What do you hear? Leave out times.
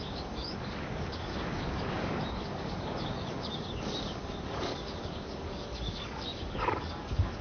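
Przewalski's horses calling.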